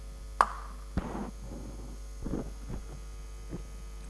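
A few faint clicks and taps from a small object being handled: one sharp click about half a second in, another a second later, then softer taps, over a steady low mains hum.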